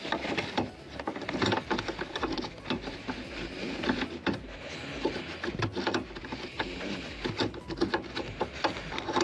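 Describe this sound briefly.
Irregular plastic clicks, knocks and rubbing as a gloved hand works an LED bulb's plastic retaining bracket into the bulb socket at the back of a car headlight housing.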